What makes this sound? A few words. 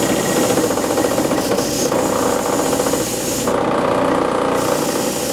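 shop tools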